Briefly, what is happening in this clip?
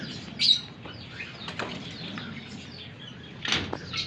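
Cockatiels and doves in an aviary chirping with short high calls, with wings fluttering as birds move about the perches.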